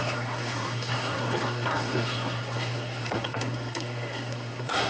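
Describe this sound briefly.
Hand-pushed clutch release lever on a 2003 Hyundai Tiburon GT transaxle, with a few sharp metallic clicks and knocks as the pull-type release bearing is forced to lock into the pressure plate.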